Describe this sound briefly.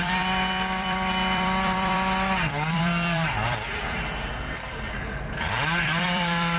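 Husqvarna 395 two-stroke chainsaw cutting rubber-tree logs.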